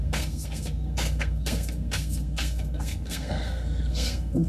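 Tarot cards being shuffled and handled: a run of short, irregular flicks and taps over a steady low hum.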